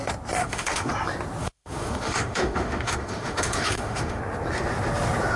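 Handling noise as a metal band clamp is worked off the rubber intake boot of an air filter housing: a scattering of short clicks, knocks and scrapes of metal against metal and rubber.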